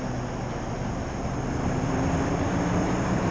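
Rescue hovercraft running at speed over water, its engine and propellers making a steady loud drone with a low hum that wavers slightly in pitch.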